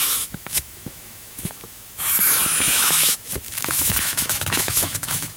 Pencil - drawing lines
Drawing lines with a pencil on paper. Recorded on a Zoom H6. Unprocessed.
pencil, lines, drawing, art, line, stationery, draw, artistic, paper, close, write, writing